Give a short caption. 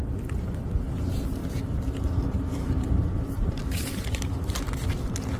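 A dog chewing and licking at a hand-fed treat, with a few sharp crunches and clicks, over a steady low rumble and faint hum.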